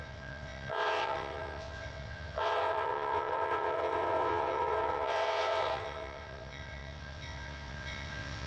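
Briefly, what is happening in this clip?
Amtrak diesel locomotive sounding its multi-note air horn in a series of blasts.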